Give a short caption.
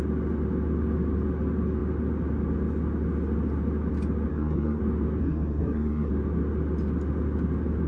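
Airbus A320-200 cabin noise in flight: a steady low rumble of engines and airflow with a faint even hum.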